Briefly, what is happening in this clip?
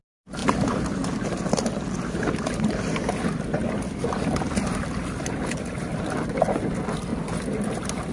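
Swamp buffalo tearing and chewing mouthfuls of kumpai batu grass while standing in water, with many short crunches and crackles of grass and water sloshing around their heads and bodies.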